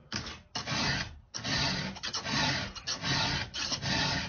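Round file rasping through the cutters of a chainsaw chain as it is hand-sharpened. The strokes repeat in a steady rhythm, with a couple of short breaks in the first second and a half.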